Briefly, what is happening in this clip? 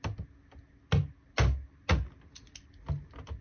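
Plastic keyboard trim of a Dell Latitude E7450 laptop being pried off with a flathead screwdriver.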